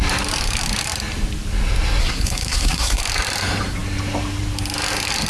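A heavy fishing reel being cranked in spurts, its gears and handle whirring and clicking, while reeling a hooked alligator up from deep water. A low rumble runs underneath.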